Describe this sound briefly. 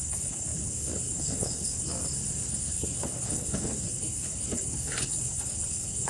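Crickets and other night insects chirping steadily over a low hum.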